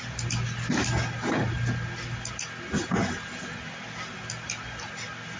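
Online chess move sounds: three short clicks, about half a second in, just after, and near the middle, as knight takes knight, the queen recaptures, and a queen moves.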